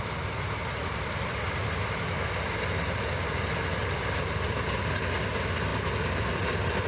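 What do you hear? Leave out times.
Self-propelled combine harvester running under load while cutting wheat.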